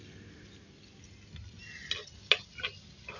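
A steel spoon clicking against a small karahi as okra is stirred, a few light clicks in the second half over a faint frying hiss.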